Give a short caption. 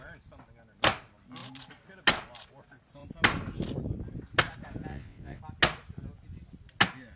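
Sledgehammer driving a steel tent stake into hard ground.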